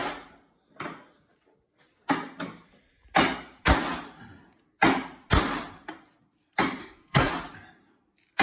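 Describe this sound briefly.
Ball-peen hammer striking a brass drift punch to drive a ball joint out of a snowmobile's lower A-arm: a steady run of sharp metallic blows, often two in quick succession, each ringing briefly.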